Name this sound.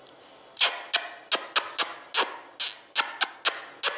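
parakeet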